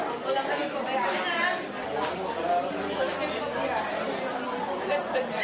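Several people talking at once: an indistinct chatter of voices with no one voice standing out.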